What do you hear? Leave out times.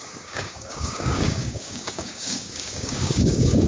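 Draft horses moving about close by on hay and snow.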